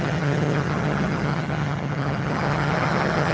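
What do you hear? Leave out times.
Diesel trucks with semi-trailers passing one after another, each engine and its tyre noise swelling as it goes by and fading away.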